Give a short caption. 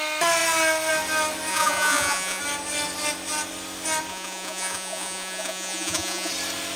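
Makita plunge router with an 11 mm bit cutting a groove 11 mm wide and 11 mm deep into the edge of an engineered-wood panel, guided along a jig: a steady high motor whine with cutting noise.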